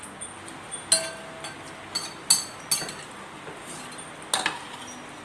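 Eating utensils clinking against ceramic noodle bowls: about half a dozen sharp, separate clinks, a couple of them ringing briefly.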